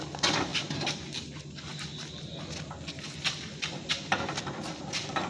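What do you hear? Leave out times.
Steel scaffold frame knocking and clanking irregularly as it is moved, a dozen or so sharp knocks over a steady low hum.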